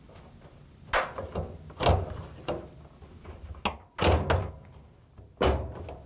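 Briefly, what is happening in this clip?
Sheet-metal knocks and clunks as a clothes dryer's front bulkhead panel is set in place and its tabs are locked into the cabinet: a series of separate thumps.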